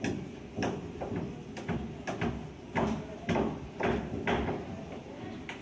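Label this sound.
budgie chick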